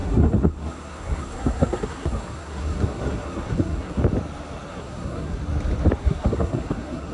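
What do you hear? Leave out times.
Box truck driving, heard from inside the cab: steady engine hum and road noise.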